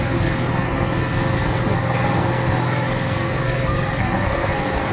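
A steady mechanical hum with a few constant tones over an even rushing noise, unchanging in level.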